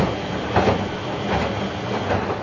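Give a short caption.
LG front-loading washing machines tumbling laundry.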